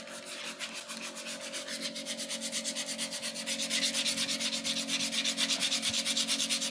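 Sandpaper rubbed by hand in rapid back-and-forth strokes over a varnished wooden stair rail. It grows louder partway through, then stops shortly before the end.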